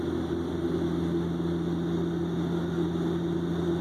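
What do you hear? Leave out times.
Dash 8 turboprop's engines and propellers droning steadily at cruise, heard inside the cabin: a low hum under a few steady propeller tones, which waver briefly a few times.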